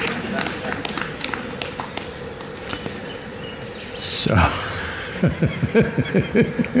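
Steady high-pitched chirring of night insects, with a man laughing about four and a half seconds in: a falling vocal note, then a run of about seven short bursts.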